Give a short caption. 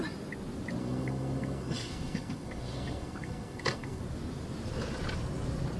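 Inside a moving car: a steady low rumble of engine and road noise.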